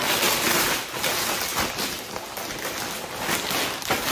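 Irregular rustling and handling noise, rising and falling without a beat, as purchases are unpacked.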